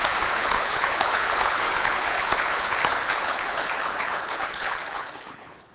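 Audience applauding, a steady wash of many hands clapping that dies away about four and a half seconds in.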